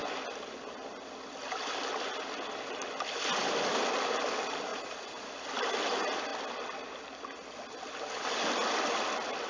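Ocean surf washing in, swelling and fading every few seconds.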